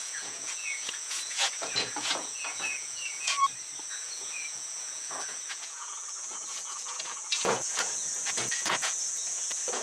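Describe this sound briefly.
Scattered clicks and knocks of steel bar clamps being fitted and tightened and of a glued wooden frame being handled on the bench, over a steady high insect buzz with a few bird chirps.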